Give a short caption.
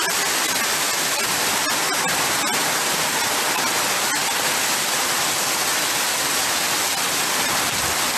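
Heavy hail and rain pelting down in strong wind.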